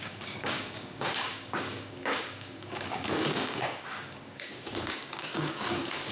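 Utility knife slitting the packing tape along a cardboard box's seam, with tape and cardboard scraping and rustling under the hands in a series of irregular scratchy strokes and sharp clicks.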